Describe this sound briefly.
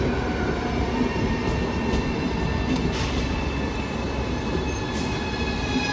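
ES2G Lastochka (Siemens Desiro) electric multiple unit arriving and braking alongside the platform: wheels rumbling on the rails and an electric whine from the traction drive that falls steadily in pitch as the train slows.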